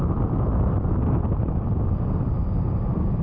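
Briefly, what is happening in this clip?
Fishing boat running at speed: a loud, steady rush of wind on the microphone over the motor's drone.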